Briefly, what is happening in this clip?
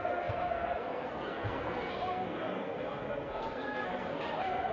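Gym crowd chatter with a basketball bouncing on the hardwood floor.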